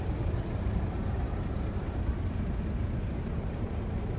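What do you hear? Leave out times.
Scania R tractor unit's diesel engine idling steadily.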